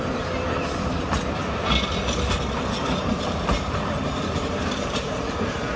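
Tram running along street track, a steady rolling noise with scattered sharp clicks of its wheels over the rail joints and points.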